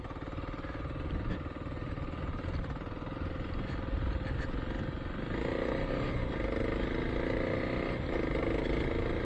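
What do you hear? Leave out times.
Dual-sport motorcycle engine running under way on a dirt track.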